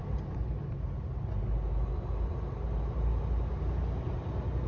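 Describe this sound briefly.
A truck driving at highway speed, heard from inside the cab: a steady low drone of engine and road noise.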